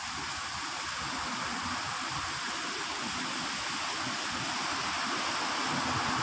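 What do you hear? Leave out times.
Water from a stacked-rock garden waterfall splashing steadily down into a shallow pond.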